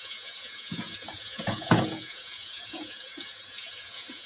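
Onion-tomato masala frying in ghee in an aluminium pot, a steady sizzle, with a couple of soft knocks about one and two seconds in.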